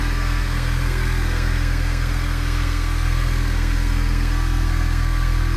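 2004 Honda Civic's D17 four-cylinder engine idling steadily, heard from inside the cabin. It runs rough from a cylinder 3 misfire, later traced to a leaking head gasket.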